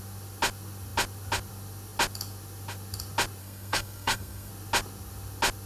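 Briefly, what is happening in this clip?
Sampled rimshot part of a kizomba beat played back on its own.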